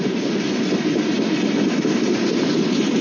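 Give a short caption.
Freight train's covered hopper wagons rolling past.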